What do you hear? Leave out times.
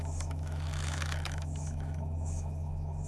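A steady low background drone, with faint short high chirps scattered through it and a few light clicks.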